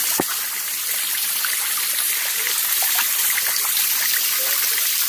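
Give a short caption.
Water trickling down a rock face and running in a shallow stream, a steady hiss.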